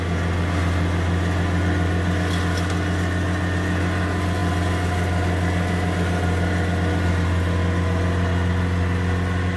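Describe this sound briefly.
Antonio Carraro TC5800F tractor engine running steadily at working speed, driving an offset flail mower through grass, heard from inside the cab.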